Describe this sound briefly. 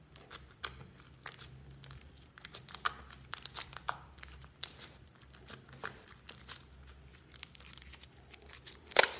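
Glossy slime being stretched and squeezed by hand, giving off irregular sticky clicks and crackling pops.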